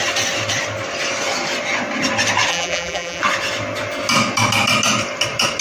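Wire whisk beating batter in a stainless steel bowl: faint stirring at first, then, about two-thirds of the way in, a rapid run of sharp clinks, about five a second, as the whisk strikes the bowl's sides.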